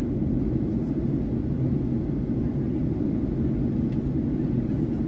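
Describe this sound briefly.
Steady low roar inside the cabin of a Boeing 737-900ER in flight after takeoff: its CFM56-7B turbofan engines and the airflow over the fuselage, heard from a window seat over the wing, with a faint low hum under the rush.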